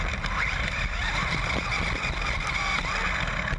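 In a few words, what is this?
RC truck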